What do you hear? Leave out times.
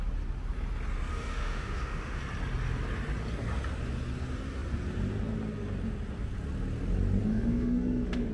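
Road traffic: cars and vans driving past close by, with a steady engine and tyre rumble.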